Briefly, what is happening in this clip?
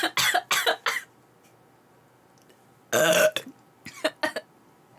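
A woman burping after drinking carbonated soda: a string of short throaty bursts.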